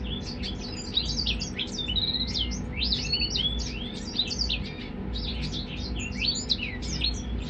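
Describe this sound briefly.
Caged grey singing finch (grey singer) and canary singing: a long, near-unbroken run of fast, high twittering notes that sweep up and down, easing only briefly now and then.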